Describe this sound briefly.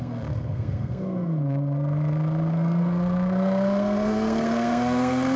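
Audi RS4 engine heard from inside the car.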